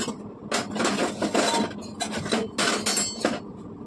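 Stainless steel kitchen utensils clinking and scraping: a spoon and ladle knocking against steel pots and vessels in several irregular strokes, some with a short metallic ring.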